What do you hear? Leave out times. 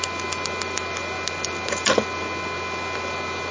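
Scattered light clicks and knocks from handling a hot glue gun and pressing LED light wires down onto the MDF panel.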